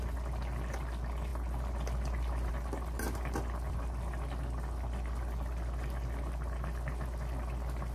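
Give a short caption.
Chicken in thick red chili sauce boiling in a metal pot, bubbling and popping steadily.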